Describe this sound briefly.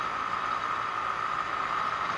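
Genuine Buddy 125 scooter's four-stroke single-cylinder engine running steadily at cruising speed, with wind rushing over the microphone and a steady high-pitched whine throughout.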